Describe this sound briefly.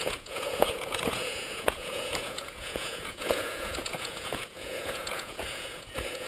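Mountain bike on a dry dirt-and-gravel trail: knobby tyres and feet crunching over the loose gravel.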